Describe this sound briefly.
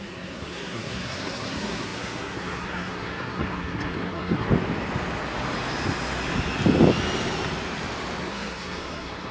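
City street traffic: a vehicle passing.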